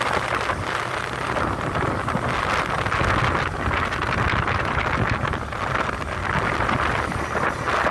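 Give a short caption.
Wind rushing over the microphone and road noise while riding a motorcycle at speed: a steady loud hiss that swells and eases a little, with no engine note standing out.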